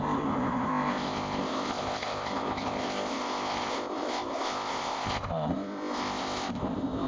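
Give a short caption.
Twin-turbo Porsche GT2 flat-six revving up and down in bursts, with sharp cracks between revs.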